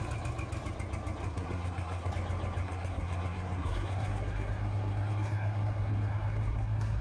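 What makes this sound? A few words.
truck engine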